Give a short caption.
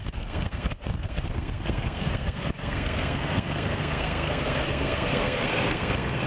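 Onboard sound of a Sodi RT8 rental kart's single-cylinder four-stroke engine running hard, its pitch rising and falling as the driver accelerates and lifts through the corners, with a few brief drops in level. Other karts' engines run close around it.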